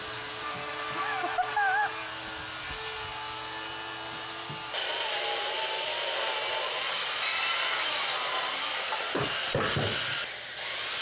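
Chainsaw running steadily as it cuts into a block of ice, throwing off ice chips, with a few sharp knocks about nine and a half seconds in.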